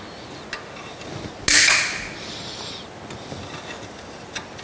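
Hand tool working a cotter pin out of a castle nut on a steam locomotive stoker engine's valve connecting rod: a few faint metal clicks, and one sharp snap about one and a half seconds in that rings briefly.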